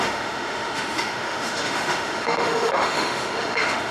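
Kitchen dishes and utensils clinking and clattering: a handful of sharp knocks, the loudest coming in a quick cluster between two and two and a half seconds in, one of them ringing briefly.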